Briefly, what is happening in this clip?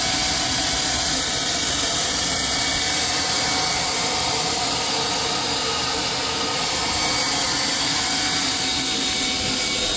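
Capstone microturbine running: a steady rushing whine with high-pitched tones on top.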